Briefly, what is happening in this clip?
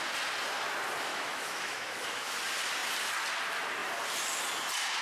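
Steady, noisy rush of an ice hockey rink during play, with skates scraping and carving the ice.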